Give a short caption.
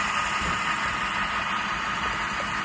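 Sound-equipped N scale Bachmann Dash 8-40CW diesel locomotive running, its DCC sound decoder playing a diesel engine through the model's tiny speaker, slowly fading as the locomotive moves off.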